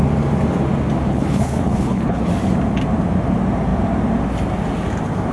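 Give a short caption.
The four-cylinder diesel of a 2015 Mercedes C220d, heard from inside the cabin while driving in city traffic, over steady road and tyre noise.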